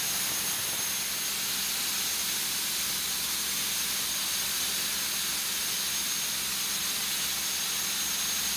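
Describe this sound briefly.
Doosan D24 four-cylinder diesel engine of a Doosan C185 portable air compressor running steadily, with a steady hiss over the engine note.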